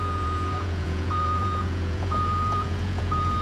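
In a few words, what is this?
excavator alarm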